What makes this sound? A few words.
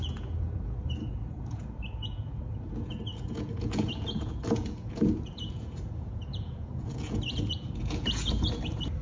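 chick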